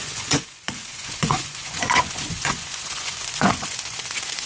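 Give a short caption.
Prawn fried rice sizzling in a hot non-stick pan while a metal spoon stirs and turns it, with irregular scrapes and taps of the spoon against the pan.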